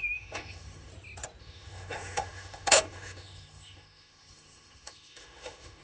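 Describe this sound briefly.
Songbirds singing, with runs of short chirps and quick falling notes. A few sharp clicks cut in.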